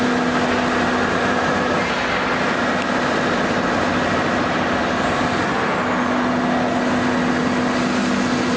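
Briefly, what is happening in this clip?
STM1325-3T three-spindle CNC wood router running: steady loud machine noise with a high spindle whine.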